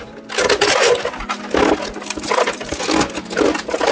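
Thin clear protective film being peeled off the outside of a painted polycarbonate RC car body shell, crinkling with irregular crackles.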